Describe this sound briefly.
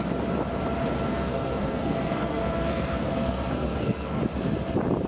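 Two diesel freight locomotives pass close by with their engines drumming.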